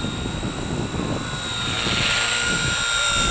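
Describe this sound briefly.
Blade mCP X micro RC helicopter flying.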